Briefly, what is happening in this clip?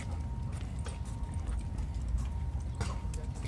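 A person and a leashed dog walking on a concrete sidewalk: a steady run of light clicks and taps from footsteps and the dog's claws on the pavement.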